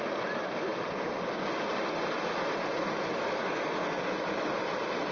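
Whitewater river rapids rushing loudly and steadily, recorded close to the water's surface.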